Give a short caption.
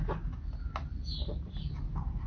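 Scattered small clicks and creaks of laser-cut plywood model parts pressed together by hand as the tram body is forced down onto its wheeled chassis.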